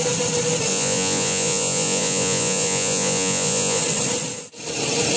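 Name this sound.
electric motor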